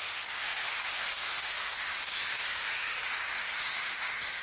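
Large audience applauding, a dense, steady clapping that thins slightly near the end.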